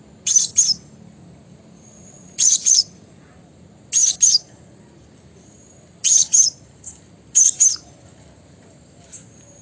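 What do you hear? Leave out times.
Male blue-crowned hanging parrot (serindit) calling.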